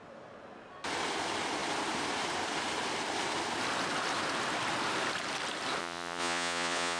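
Rushing water of a flowing hot-spring pool: a loud, steady rush that cuts in suddenly about half a second in, after low room tone.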